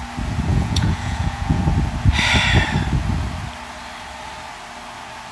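Uneven rubbing and rustling noise close to the phone's microphone for about four seconds, with a click about half a second in and a short breathy hiss midway, then it stops.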